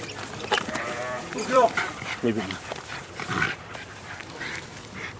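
Sheep bleating several times in short calls, with a dog close by.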